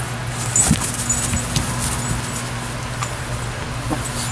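Belgian Malinois moving about on grass: scattered patter and rustle, with one sharp knock about a second in, over a steady low hum.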